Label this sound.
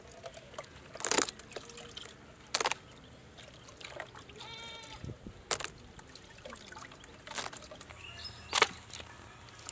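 clicks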